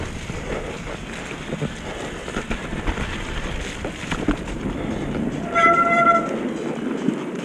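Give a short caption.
Mountain bike rolling fast over a wet, muddy trail and onto wooden boardwalk planks: tyre noise with the bike rattling and knocking over bumps.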